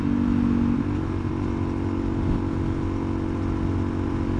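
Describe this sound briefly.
Suzuki DRZ400SM supermoto's single-cylinder four-stroke engine running steadily at highway speed, with wind noise.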